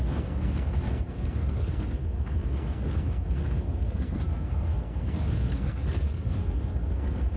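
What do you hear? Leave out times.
Car cabin noise while driving a rough unpaved mountain road: a loud, steady low rumble of engine and tyres on gravel, with repeated knocks and jolts as the car hits bumps and stones.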